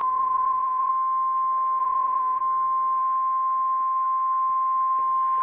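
NOAA Weather Radio's 1050 Hz warning alarm tone: one steady, unbroken tone that signals an incoming warning broadcast, here a severe thunderstorm warning.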